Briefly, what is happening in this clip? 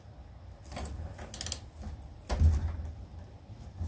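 A thread tap being turned by hand into a bolt hole in a Briggs & Stratton engine's mounting base: short, irregular bursts of metal clicking and scraping as the tap cuts, with brief pauses between turns.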